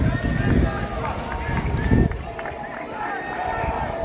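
Distant shouts and calls from players and coaches on the field, with low rumbling thuds through the first two seconds or so.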